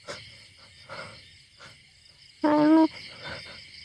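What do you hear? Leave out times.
Crickets and other insects chirping steadily.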